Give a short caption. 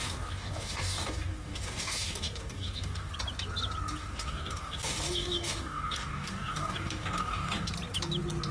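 Caged quail and baby chicks calling: a steady scatter of high cheeps and chirps.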